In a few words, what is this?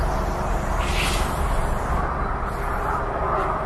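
spray can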